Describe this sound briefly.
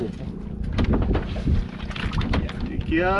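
Wind rumbling on the microphone under a steady low hum.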